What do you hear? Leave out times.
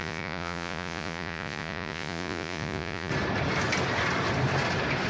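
Steady, loud mechanical rumble with short high squeals and a few clicks scattered through it, the sound of heavy machinery or rail wagons running.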